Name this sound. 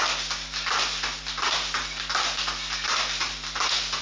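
footsteps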